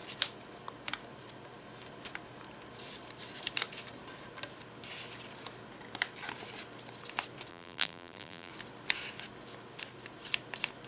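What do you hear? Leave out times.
A sheet of origami paper being folded and creased by hand. Quiet, irregular rustling and crinkling comes with sharper crackles as the folds are pressed flat.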